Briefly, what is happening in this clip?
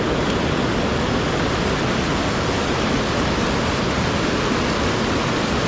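Mountain headwater stream water rushing over rocks.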